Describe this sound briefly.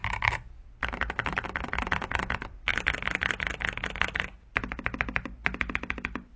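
Fast, continuous typing on a mechanical keyboard fitted with Cerakeys V2 ceramic keycaps and Gateron Cream Soda linear switches in an aluminium KBDFans Tofu65 2.0 case.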